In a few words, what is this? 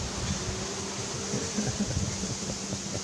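voices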